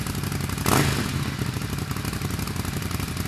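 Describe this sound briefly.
Ducati Scrambler Nightshift's 803 cc air-cooled L-twin idling steadily through a Zard Zuma Euro5 slip-on exhaust.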